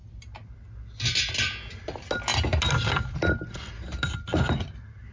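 Glass light shades on a ceiling fan's light kit clinking and knocking together as the fan is handled: a series of sharp clinks, several leaving a brief glassy ring, the loudest about two and a half seconds in.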